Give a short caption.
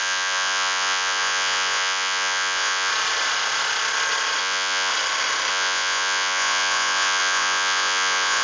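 Double-needle computerised quilting machine with a Pfaff sewing head stitching steadily.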